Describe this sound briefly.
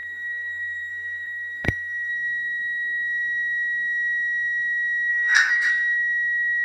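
Zimo MS450 16-bit sound decoder in a Roco ÖBB 1043 model locomotive, playing the electric loco's sound through its small speakers.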